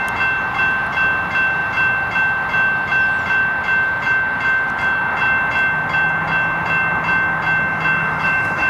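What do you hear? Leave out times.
Railway level-crossing warning bell ringing continuously in a steady, fast even beat as the crossing activates.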